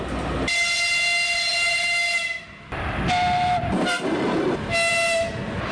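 Russian locomotive horns sounding: a long blast of nearly two seconds, then two shorter blasts, with rolling train noise between them.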